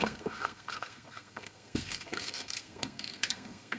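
Handling noise: a few faint, scattered clicks and light knocks.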